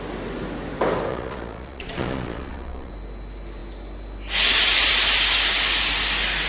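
Paris Métro line 13 MF77 train at the platform: two knocks about a half and one and a half seconds in as its sliding doors shut, then a loud sudden hiss of compressed air from the train that slowly fades, just before it pulls away.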